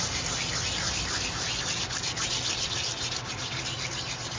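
Dried rosemary being crumbled between the fingers and sprinkled over pork ribs: a dry, crackly rustling that thins out near the end, over a faint low hum.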